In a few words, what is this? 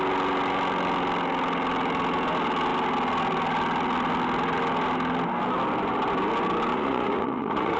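car engine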